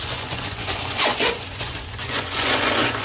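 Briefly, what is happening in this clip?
Plastic air-pillow packaging crinkling and rustling as it is torn off its strip and pressed into a cardboard box, with a few sharp, louder crackles.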